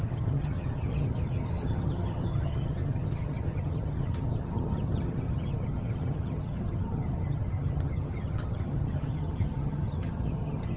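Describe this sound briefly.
Outdoor sports-ground ambience: a steady low wind rumble with faint distant voices and bird chirps.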